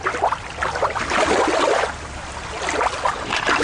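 Shallow stream running over rocks, an uneven trickling and gurgling.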